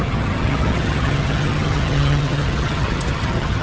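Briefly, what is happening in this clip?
Traffic passing on a rain-wet city street: a steady rush of car engines and tyres on wet asphalt, with a low engine rumble underneath.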